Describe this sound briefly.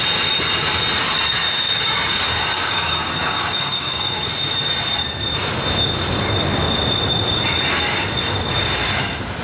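Double-stack intermodal freight train rolling past, its steel wheels rumbling on the rails with a high, steady wheel squeal.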